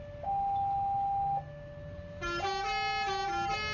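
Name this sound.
crossing alarm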